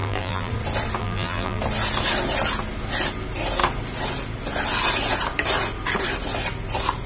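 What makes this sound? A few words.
spatula stirring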